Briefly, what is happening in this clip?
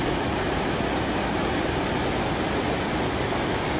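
Fast mountain river rushing over rocks and rapids: a steady, even rush of white water.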